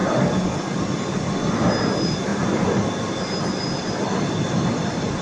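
Rigid stranding machine for power cable running at speed, its cage of copper-wire bobbins turning, with a loud, steady mechanical rattle and a faint thin high whine over it.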